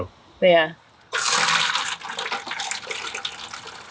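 Water pouring from a hose fitting into a plastic bucket, starting suddenly about a second in and slowly getting quieter.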